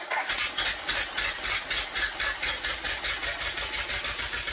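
Old car engine on a test stand running roughly with a rapid, uneven pulsing beat, just after catching, while an aerosol is sprayed into its intake.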